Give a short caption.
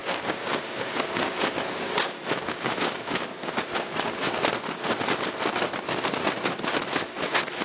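Wind buffeting the microphone on a rigid inflatable boat under way at sea, over a continuous rush and splash of water along the hull. It is a steady, loud, gusty noise with no pauses.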